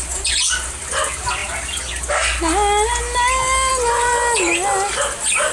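A husky puppy giving one long howl of about two seconds that rises, holds and falls in pitch, with a shorter whine near the end and a few short yelps near the start.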